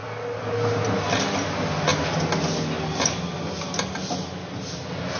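Hands working plastic water-line fittings and tubing under a kitchen sink: a string of small, irregular clicks and taps over a faint low hum.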